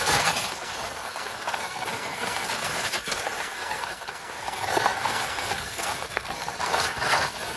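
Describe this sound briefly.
Salomon skis scraping and hissing over packed, chopped-up snow, the noise swelling and fading with each turn.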